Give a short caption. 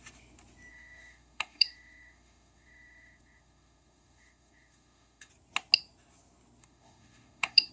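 Push-button control knob of a Prusa i3 MK2S 3D printer being pressed to step through its LCD menus: sharp clicks in three close pairs, each with a short high ring after it.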